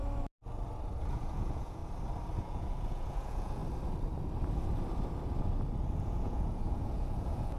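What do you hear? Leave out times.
Motorcycle riding along the road: a steady engine note under heavy wind rumble on the helmet microphone.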